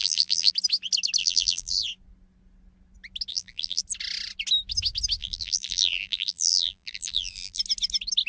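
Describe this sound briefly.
European goldfinch singing.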